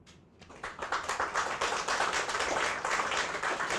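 Audience applauding: a first clap or two, then full, dense clapping from about a second in.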